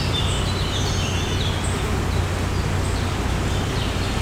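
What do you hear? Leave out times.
Birds chirping on and off, faint, over a steady low hum.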